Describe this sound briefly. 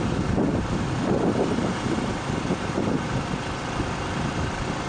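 Engine and road noise of a moving vehicle, heard from on board.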